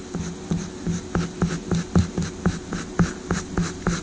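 Orange oil pastel scratching across sketchbook paper close to the microphone in short strokes, about three a second, over a faint steady hum.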